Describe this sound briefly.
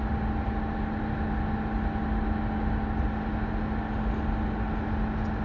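A steady hum with a couple of held tones over a low rumble, broken by three sharp cracks.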